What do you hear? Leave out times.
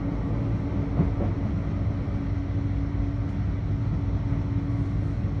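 Cabin noise of a Bombardier Flexity 2 tram running between stops: a steady rumble of the wheels on the rails with a constant hum, and a few faint knocks.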